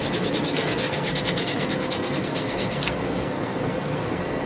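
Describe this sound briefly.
Sandpaper rubbed by hand in quick back-and-forth strokes over a small resin 3D-printed part, smoothing off bumps left by the print supports, with a few short pauses in the rubbing.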